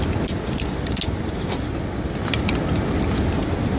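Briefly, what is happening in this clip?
Dry twigs snapping, crackling and scraping as they are handled and stacked into a stone fire ring, in sharp clusters of clicks, over the steady rush of a waterfall.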